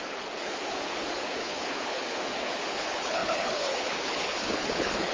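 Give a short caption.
Sea surf breaking and washing over shoreline rocks.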